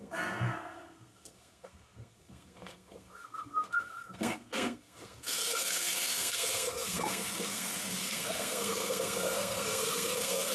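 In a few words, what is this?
water tap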